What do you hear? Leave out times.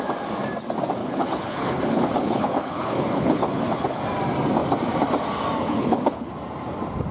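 JR Shikoku 2000 series diesel tilting express passing close, its engines running and its wheels clattering over the rail joints.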